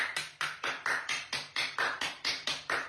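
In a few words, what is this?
hand clapping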